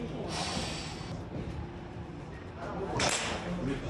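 A golfer's long breathy exhale ('후~') as he relaxes at address, then, a couple of seconds later, one sharp crack of a golf club striking the ball off a driving-range mat.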